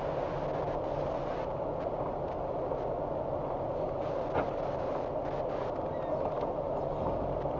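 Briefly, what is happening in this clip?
Steady engine and road noise inside a slowly moving car, heard through a dashcam microphone.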